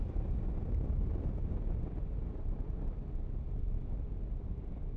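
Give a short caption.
Motorcycle riding at speed: steady wind rush over the microphone mixed with engine and road noise, with a few brief knocks.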